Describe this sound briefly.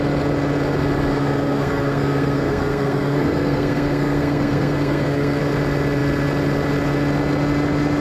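Electric motor and propeller of an FPV Raptor RC plane, heard from its onboard camera, running steadily with wind noise.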